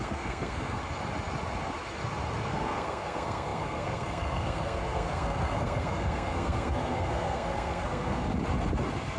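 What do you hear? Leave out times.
A 2008 International 4300's DT466 diesel engine running steadily, driving the hydraulic pump of its IMT crane while the boom swings and lowers.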